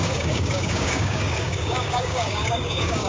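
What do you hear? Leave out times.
Steady low rumble of a moving vehicle's engine and road noise heard from inside the vehicle, with indistinct voices over it.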